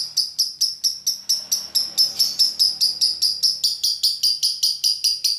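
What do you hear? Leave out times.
Lovebird 'ngekek': a long, unbroken, high-pitched chattering trill.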